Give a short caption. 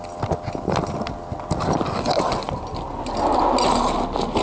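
Handling sounds from rummaging in a cloth bag and lifting out a ring of keys: a few sharp clicks and knocks.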